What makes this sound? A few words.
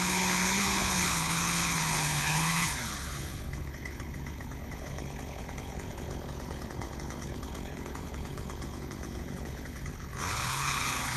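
chainsaw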